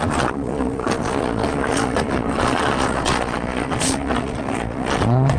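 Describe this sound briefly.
Hot Wheels blister packs, plastic bubbles and cardboard cards, crinkling and clacking against each other as they are pushed aside and lifted on a crowded peg shelf.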